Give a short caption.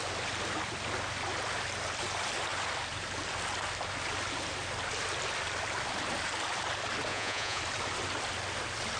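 Running water of a stream, a steady rush with irregular brighter swishes over it.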